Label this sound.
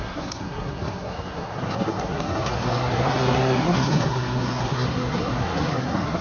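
locomotive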